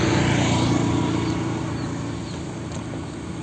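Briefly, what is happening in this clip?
A motor vehicle passing by on a road.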